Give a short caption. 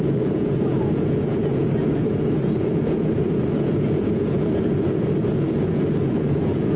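Steady in-flight cabin roar of an Airbus A220-300, heard from a window seat over the wing: the Pratt & Whitney PW1500G geared turbofans and the rush of air over the fuselage blend into an even, deep noise that holds level without change.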